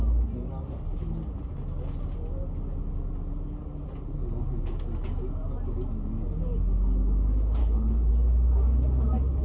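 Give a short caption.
Alexander Dennis Enviro500 MMC double-decker bus's Cummins ISL 8.9-litre diesel engine running as the bus drives, heard from inside the cabin: a deep rumble that swells louder and eases back several times.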